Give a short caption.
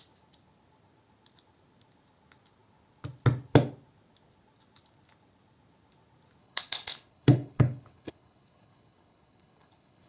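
Sharp clicks and knocks from handling a Wiha bit screwdriver and a folding knife while taking the knife apart.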